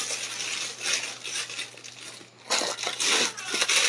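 Clear plastic packet of fabric crinkling and rustling as it is handled, with a short break about two and a half seconds in.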